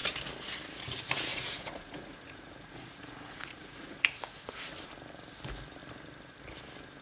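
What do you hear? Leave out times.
Young domestic cat purring quietly while being stroked.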